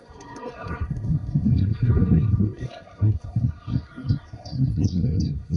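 A small songbird chirping a quick run of short, high, falling notes, about two a second, starting a little past halfway, over muffled voices.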